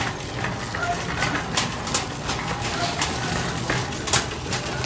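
Wire shopping cart being pushed along: scattered clicks and rattles over a steady low hum.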